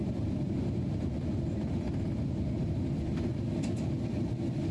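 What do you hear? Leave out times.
Steady drone inside the cabin of a Boeing 767-400ER airliner in flight: the noise of its twin jet engines and the airflow, heard through the fuselage as a loud, even, low rumble.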